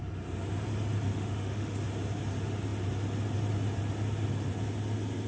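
2002 Pontiac Grand Prix GT's 3.8-litre V6 idling steadily just after a cold start, held at a fast cold idle of about 1,500 rpm, heard from inside the cabin.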